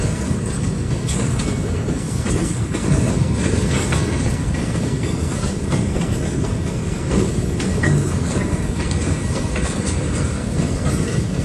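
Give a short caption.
Kansas City Southern de México freight train of steel gondola cars rolling past: a steady low rumble of wheels on rail with scattered clicks and knocks.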